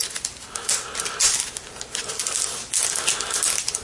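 Spiral metal armour of BX cable clicking and rattling in irregular bursts as it is worked off the copper wires by gloved hands.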